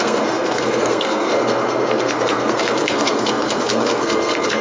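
Lemon pepper seasoning shaken from a plastic shaker onto fish fillets: faint, irregular ticking and pattering of the shaker and falling grains.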